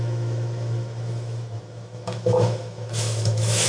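An acoustic guitar's last chord dies away, then comes handling noise: a light knock on the guitar about two and a half seconds in, and a rubbing, brushing sound near the end.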